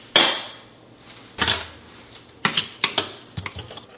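Metal clicks and clinks of stainless-steel kitchen utensils against a wall-mounted stainless kitchen hanger rail and its hooks: one loud sharp click with a short ring near the start, then a clatter and a quick run of lighter clicks as a pair of tongs is hung on a hook.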